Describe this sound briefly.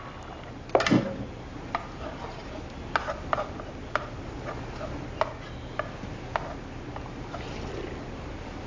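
Spoon knocking and scraping against a cooking pot as food is dished into bowls.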